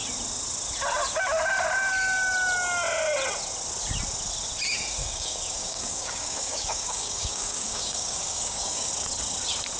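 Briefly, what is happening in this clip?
Chicken flock clucking.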